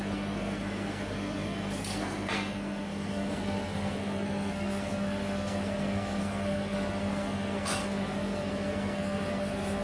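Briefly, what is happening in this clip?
Steady hum of bakery kitchen machinery.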